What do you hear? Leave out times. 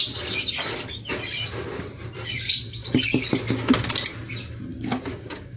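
Lovebirds chirping and chattering, many calls overlapping without a break.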